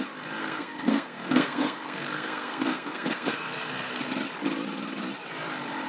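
Dirt bike engine running at low revs on a descent, its pitch rising and falling with the throttle. Several sharp thumps come between about a half and two and a half seconds in.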